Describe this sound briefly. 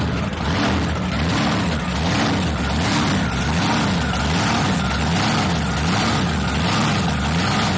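Supercharged, alcohol-burning fuel-injected drag boat engine running hard at speed.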